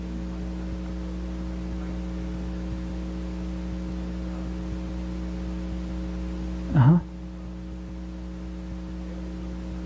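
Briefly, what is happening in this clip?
Steady electrical mains hum from the sound system, a low buzz with a few fixed pitches.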